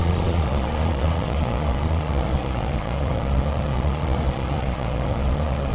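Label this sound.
traffic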